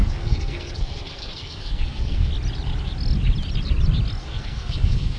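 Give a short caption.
Gusty wind buffeting the microphone, rising and falling, with many small birds chirping and warbling throughout.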